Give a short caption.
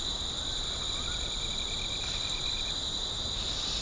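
Chorus of insects: steady high-pitched shrill trilling with a pulsing chirp underneath.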